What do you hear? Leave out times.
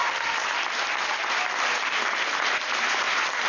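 Audience applauding: dense, sustained clapping.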